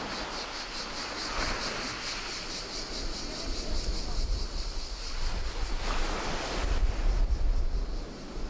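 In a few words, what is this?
ocean waves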